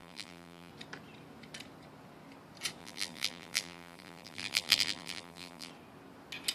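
Metal clicks and clinks as a rescue pulley is opened and clipped onto a carabiner, in a few quick clusters over a faint low hum.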